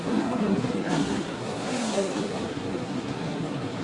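Steady hall noise of a gathering: a low murmur of indistinct voices and movement, with no clear speech standing out.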